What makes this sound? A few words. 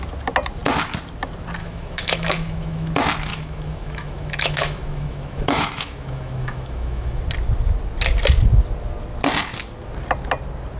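paintball gun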